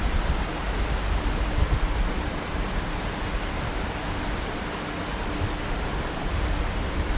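Steady rushing wind on the microphone of a camera riding an open chairlift, with uneven low rumbling buffets and a faint hum that comes and goes.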